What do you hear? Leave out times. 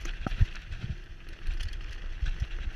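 Specialized Enduro mountain bike rolling fast down a gravel track: tyres rumbling over the stones, with frequent knocks and rattles from the bike as it hits bumps. Wind rumbles on the camera microphone throughout.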